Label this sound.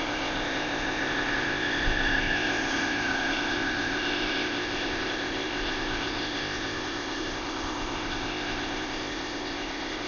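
suction pump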